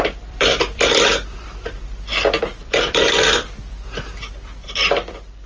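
A cat pawing at a stainless-steel bowl, scraping and clattering it on a wooden floor in a string of short, irregular bursts.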